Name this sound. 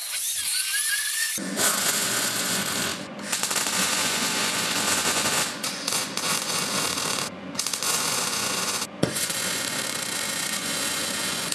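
welder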